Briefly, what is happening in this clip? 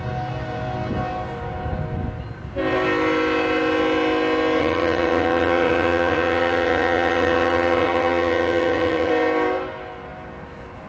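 Diesel freight locomotive horn blowing several notes at once.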